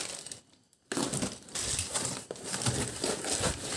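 Cardboard box and clear plastic wrapping crinkling and crackling as hands pull the parcel open, with a short break about half a second in.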